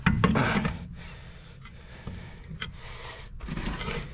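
Hand work on metal brake parts under a truck: scraping with short knocks and clicks as a part is fitted into place.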